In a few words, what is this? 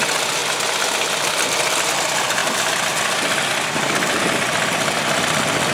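motorcycle engine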